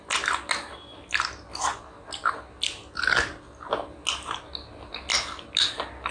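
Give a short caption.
A person biting and chewing crunchy chocolate close to the microphone.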